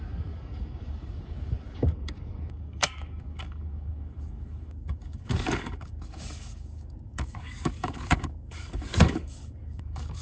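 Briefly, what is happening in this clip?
Rustling and scraping as quilted reflective window covers inside a car are handled and pulled down, broken by sharp clicks and knocks, over a steady low hum.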